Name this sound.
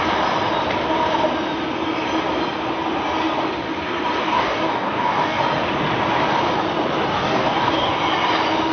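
freight train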